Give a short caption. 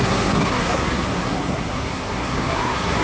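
Steady rushing noise of flowing floodwater.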